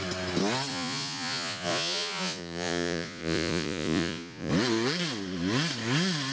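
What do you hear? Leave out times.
Kawasaki KX125 two-stroke single-cylinder dirt bike engine revving hard, its pitch rising and falling over and over as it is ridden up a rough hill.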